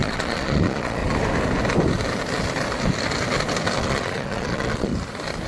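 Inline skate wheels rolling fast over asphalt: a steady rumble with a clatter of small clicks, mixed with wind on the microphone.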